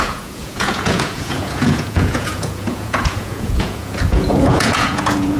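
Footsteps and a glass front storm door being pushed open and swinging shut, with a cluster of sharp clacks from the door about four seconds in.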